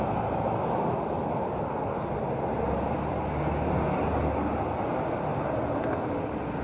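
Steady rushing of wind and wet-road noise from a bicycle riding in the rain, with a deeper rumble about two and a half seconds in that lasts over a second.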